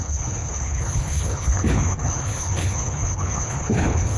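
Crickets chirring in one steady high-pitched band, with low rumble and faint rustling as clothing is handled, including two soft knocks about one and a half and three and a half seconds in.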